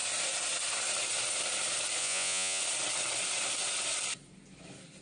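Hot oil sizzling in a clay pot as a chutney tempering of dals, garlic, dried red chillies and just-added curry leaves fries, stirred with a wooden spatula. The sizzling stops suddenly a little after four seconds in.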